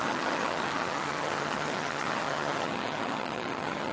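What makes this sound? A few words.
traffic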